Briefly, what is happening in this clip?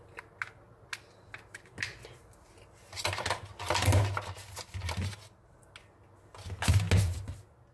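Handling noise from a plastic power bank, its cable and a phone: irregular clicks, taps and knocks.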